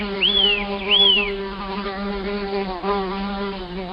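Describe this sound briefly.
Buzzing of a flying insect: a steady drone with a slightly wavering pitch.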